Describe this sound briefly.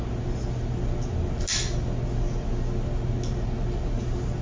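Custom Knife Factory Gratch flipper knife being flipped open and shut.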